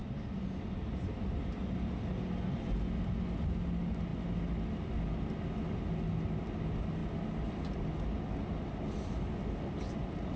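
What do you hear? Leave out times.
Airbus A321 cabin noise during landing rollout: jet engines and wheels rumbling on the runway.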